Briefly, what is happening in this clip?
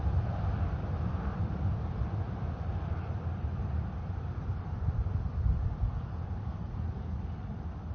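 Steady high-pitched drone of insects over a low rumble.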